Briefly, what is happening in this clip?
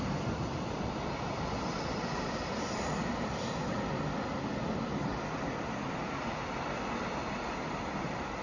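JR Freight EF210 electric locomotive running through with a container freight train.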